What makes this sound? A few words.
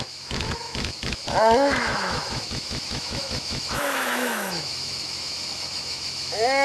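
cries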